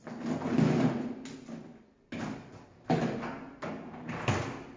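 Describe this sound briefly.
Wire racks of a dishwasher rattling and rolling on their rails, with clattering knocks as items are pulled out of them.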